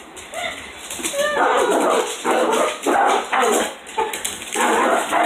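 Dachshund barking about once a second at its own reflection in a mirror.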